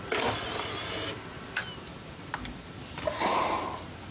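Handling noises close to the microphone: a sharp double knock about half a second in, a couple of light ticks, then a short scrape near the end.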